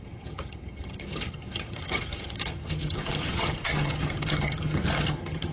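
Crinkling and rustling of a crinkly food package being torn open and handled, with scattered small clicks. A sharp click about three and a half seconds in as it is tipped over a metal cake tin, and a dull thump about a second later.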